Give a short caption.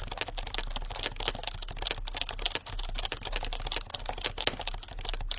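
Typing on a Happy Hacking Keyboard Professional 2 with 45 g Topre electrostatic capacitive switches.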